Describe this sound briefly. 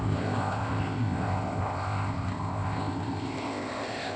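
Formula Offroad hill-climb buggies' high-horsepower engines revving hard, pitch rising and falling over and over as the throttle is worked on steep dirt hill climbs.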